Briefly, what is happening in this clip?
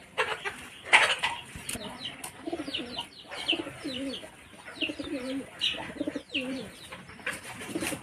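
Pigeons at a loft.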